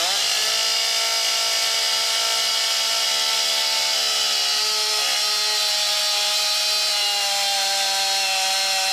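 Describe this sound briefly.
Two-stroke chainsaw revving up and running at full throttle as it cuts into an ash trunk, its pitch sagging a little under load.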